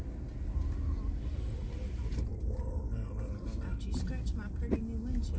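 Steady low rumble of a car driving, heard from inside the cabin. About four and a half seconds in there is a sharp click and the windshield wipers start a sweep.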